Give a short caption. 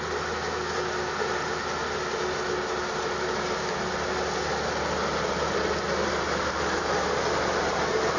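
Forage harvester chopping maize with a tractor and silage wagon running alongside.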